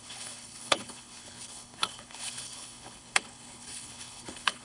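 Five short, sharp clicks about a second apart, over a faint steady low hum.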